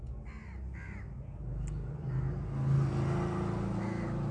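A crow cawing three times in quick succession, about two-thirds of a second apart. From about two seconds in, a steady low mechanical hum, like an engine, grows louder.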